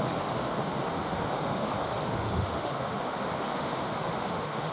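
Steady outdoor background hiss, like light wind, with a few faint, short high chirps from small birds in the second half and a soft low thud about two and a half seconds in.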